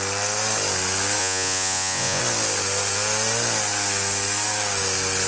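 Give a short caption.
Petrol chainsaw cutting through a wooden pole, the chain hissing through the wood while the engine pitch sags under load and picks up again several times.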